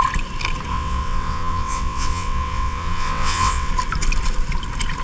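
Lake water sloshing and lapping around a mesh keepnet being handled by waders, with a few small splashes and clicks, and wind rumbling on the microphone.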